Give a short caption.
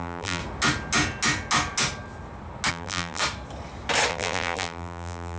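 Hammer blows on a 2004 Honda Pilot's brake rotor that is stuck on the hub, the rotor having no press-out screws to push it off.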